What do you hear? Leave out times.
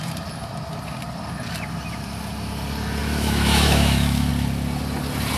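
Roadside outdoor sound.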